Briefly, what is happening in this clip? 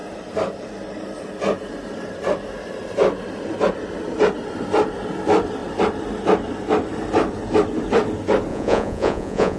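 Steam locomotive pulling away under a steady hiss of steam.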